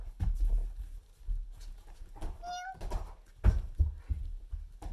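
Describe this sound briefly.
Repeated, irregular dull thuds of children jumping and landing on an inflatable air-track tumbling mat, with bursts of children's shrieks and chatter.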